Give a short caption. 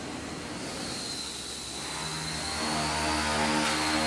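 Air-powered orbital sander hissing with a steady high whine.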